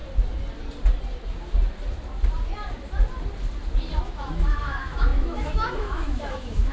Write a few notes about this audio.
inside one of the temple buildings, steps of the barefeet visitors, international city scapes and topographic field recordings